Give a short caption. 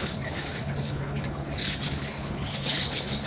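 Birds in the trees.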